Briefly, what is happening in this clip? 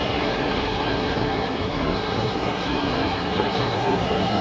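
Jet airliners on approach to land. First comes the steady rush and whine of an Airbus A320-family jet's engines.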